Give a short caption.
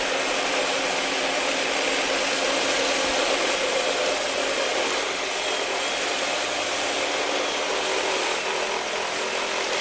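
Cordless reciprocating saw cutting through a pecan tree branch, a steady sawing and motor sound with no letup.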